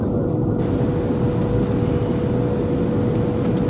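Steady airliner cabin noise in flight: a dense low rumble of engines and airflow with a steady hum. There is a single click at the start, and the hiss brightens just under a second in.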